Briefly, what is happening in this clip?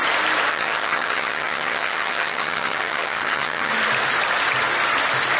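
Concert audience applauding.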